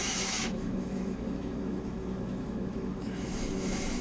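A person breathing out audibly close to the microphone, twice: one soft hissing breath at the start and another near the end. A faint steady hum runs underneath.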